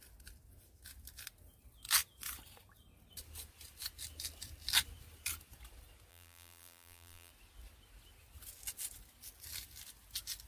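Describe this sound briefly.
Small knife cutting and snapping raw peeled yam into chunks over a bowl: a string of short, crisp cracks.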